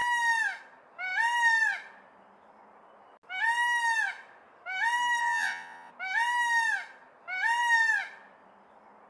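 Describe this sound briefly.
Peacock calling.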